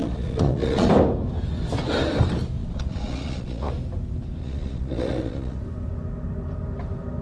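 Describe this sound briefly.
A young man's stifled sobbing and gasping breaths, in short irregular catches, over a steady low drone.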